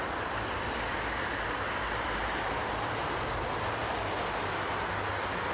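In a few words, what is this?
freight train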